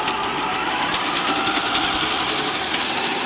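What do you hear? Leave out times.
Tamiya Knight Hauler radio-controlled truck driving over brick paving, its drive whining and shifting up and down in pitch with speed, with light clicking over the bricks.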